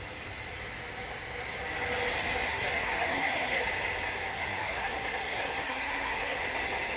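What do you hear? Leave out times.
Indian Pacific passenger train's stainless-steel carriages rolling past, a steady rumble of wheels on rail with faint steady wheel tones.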